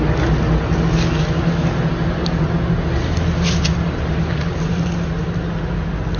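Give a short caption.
Sloth bears foraging in dry leaves and litter, giving irregular crackling, crunching and rustling as they nose through the leaves and a plastic bag, over a steady low hum.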